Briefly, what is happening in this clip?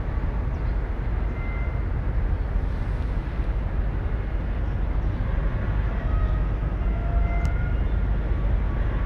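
Steady outdoor background rumble and hiss, heaviest in the low end, with a few faint, brief thin tones over it.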